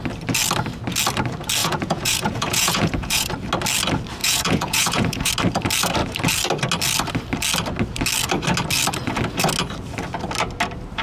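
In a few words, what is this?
ratchet wrench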